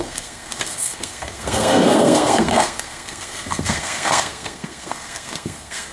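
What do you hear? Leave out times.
Irregular rubbing and scraping strokes on car door glass as window tint film is worked into place, with a few sharp clicks.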